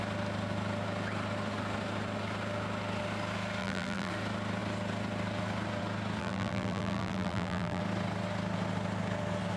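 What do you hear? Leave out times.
Scania truck's diesel engine and cab noise while driving on a wet road: a steady engine drone over road noise.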